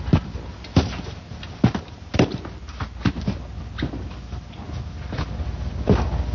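Footsteps of hard-soled shoes on a hard floor: a string of sharp, short steps at uneven intervals.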